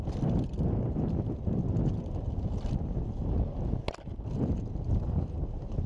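Kona Operator downhill mountain bike racing fast down a dirt trail, heard through a GoPro's microphone: a continuous rough rumble and rattle of tyres and bike over the ground with wind buffeting the microphone, surging unevenly. A single sharp knock sounds about three-quarters of the way through.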